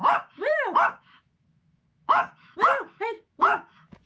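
Yorkshire terrier barking in short, high-pitched yaps: three quick barks, then after a pause of about a second, four more.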